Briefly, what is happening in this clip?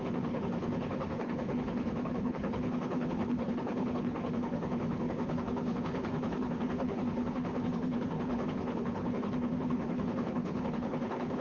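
Metre-gauge 2-10-2 tank steam locomotive 99 7245-6 running at speed, heard from right on the engine.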